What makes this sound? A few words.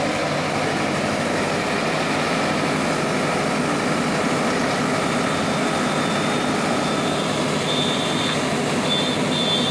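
backhoe loader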